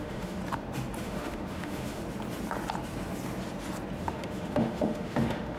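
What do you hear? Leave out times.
Over-ear headphones being handled and turned over in the hands: scattered light clicks and knocks of plastic and metal parts.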